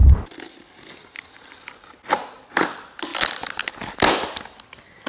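A deep thump just after the start, then a cardboard box being opened: flaps and tape giving a handful of short crackles and rips.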